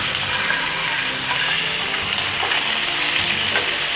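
Rolled pork belly chashu sizzling on high heat in a frying pan as its soy sauce and sugar glaze chars, with a few light clicks of metal tongs turning the pieces.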